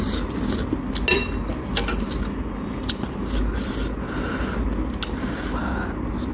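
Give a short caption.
Close-up eating of Shin ramyun noodles.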